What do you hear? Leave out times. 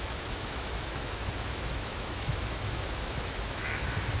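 Steady rain falling, with scattered drop taps and a low rumble.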